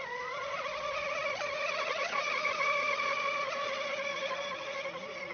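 Radio-controlled model speedboat running flat out across the water: a steady, high-pitched motor whine that swells as the boat passes and drops away near the end.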